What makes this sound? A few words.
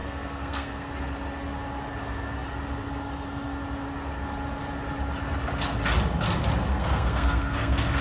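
garbage truck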